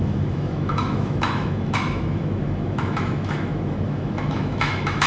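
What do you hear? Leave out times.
Batteries being fitted into a handheld plastic wireless remote controller: a scattering of light plastic clicks and taps.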